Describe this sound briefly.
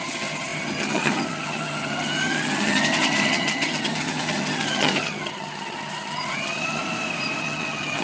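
Automated side-loader garbage truck running while its hydraulic arm lifts and dumps a wheeled bin: a whine that rises and falls in pitch over the engine's running, with several sharp bangs of the bin and arm against the truck.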